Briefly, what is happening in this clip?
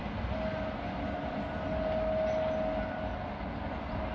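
Rails ringing with a thin, steady singing tone under a receding passenger train.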